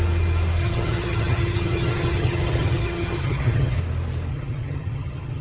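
Steady low rumble of an idling car engine, with a hum that slides down in pitch and fades about three and a half seconds in.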